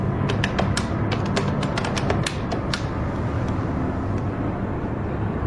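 Push-button desk telephone being dialled: about a dozen quick, irregular clicks of the keys over roughly two and a half seconds, ending about halfway through. A steady low hum of room tone runs under it.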